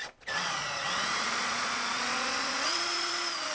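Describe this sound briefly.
Cordless drill with a tiny bit drilling through the plastic back plate of a Yale alarm keypad. A few clicks.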